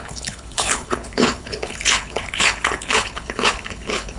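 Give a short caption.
Close-miked eating sounds: biting and chewing crispy seasoned fried chicken and cheese balls.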